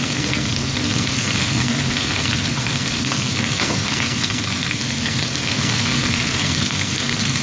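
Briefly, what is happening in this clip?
Fish steaks sizzling as they fry in oil in a stainless steel wok, a steady hiss.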